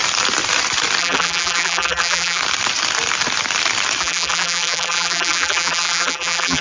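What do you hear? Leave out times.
Steady rain falling, with many small drops ticking against the surfaces.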